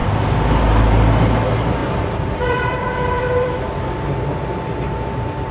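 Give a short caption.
Background vehicle noise.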